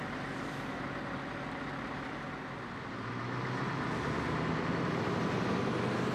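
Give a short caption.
Scania 164 480 V8 diesel truck idling.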